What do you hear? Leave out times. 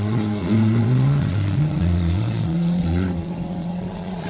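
Several stock car engines revving hard together as the cars race through a dirt-track bend, their pitches climbing and dropping with throttle.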